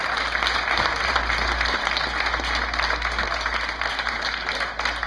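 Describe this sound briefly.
Audience applauding.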